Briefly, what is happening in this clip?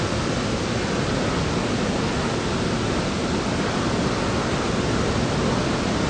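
Snow-melting sprinklers spraying water over Shinkansen tracks, a steady hiss of spray.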